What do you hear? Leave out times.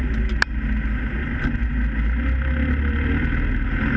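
Valtra N101 tractor's four-cylinder diesel engine running steadily under a snow-plowing load, heard from inside the cab.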